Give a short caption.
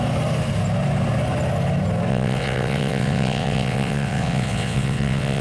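Diesel engine of a lifted mega mud truck, revved hard and let off again and again, its pitch rising and falling several times as the truck is thrown around the dirt course.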